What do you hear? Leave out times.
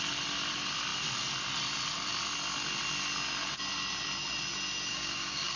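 Belt grinder running with a steel axe head held against the abrasive belt: a steady grinding hiss over the motor's hum, as the profile and weld seams are ground flat.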